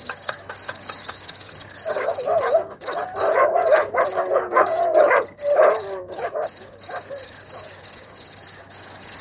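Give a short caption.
Night chorus of frogs croaking over a steady, rapidly pulsing high insect trill.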